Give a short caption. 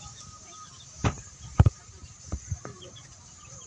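A few short, dull knocks.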